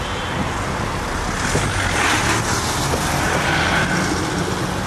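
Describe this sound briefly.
Road traffic on a city street: cars passing one after another, each swelling and fading away.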